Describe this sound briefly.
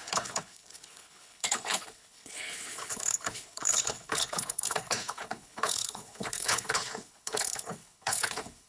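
Ratchet wrench clicking in quick, repeated strokes while tightening the bolts that mount a bench vise to the workbench.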